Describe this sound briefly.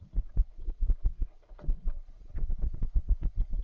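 Grass and brush rubbing and scraping close against a camera mounted on a hunting weapon, with heavy handling bumps and footfalls as it is carried through tall undergrowth.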